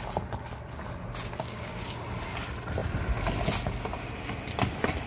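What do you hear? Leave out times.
Jeep Wrangler Unlimited on 33-inch tires crawling past over a rocky dirt trail: a low engine rumble with the tires crunching and popping over loose stones, getting louder as it rolls close by.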